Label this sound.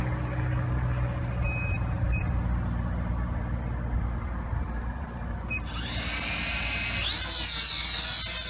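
drone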